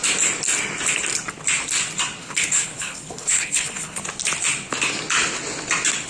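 A toddler eating pizza by hand: irregular wet smacks and clicks from her mouth and fingers as she chews and licks her fingers.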